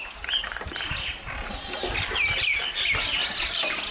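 Small birds chirping, many short falling chirps one after another, with a couple of sharp clicks near the end.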